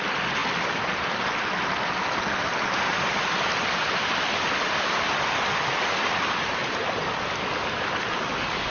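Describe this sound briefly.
River rapids rushing over and between rocks.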